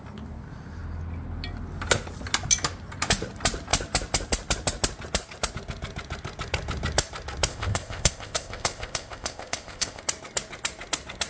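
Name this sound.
stationary engine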